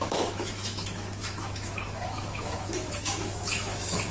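Eating sounds close to the microphone: chewing and small clicks and taps of food and plate, with one sharper click about half a second in, over a steady low hum.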